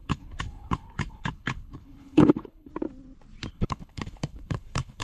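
Steady rhythmic knocking, about four sharp knocks a second, with a voice heard faintly in between and one louder sound about two and a half seconds in.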